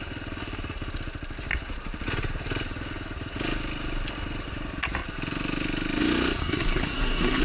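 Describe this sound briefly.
Dirt bike engine running, its revs rising and falling, with a few sharp knocks along the way.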